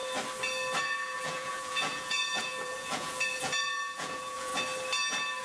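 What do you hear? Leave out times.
Standing steam locomotive hissing steadily, with a steady high tone and an irregular quick run of soft beats over the hiss.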